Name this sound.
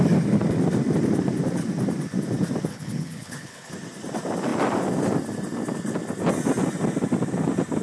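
boat engine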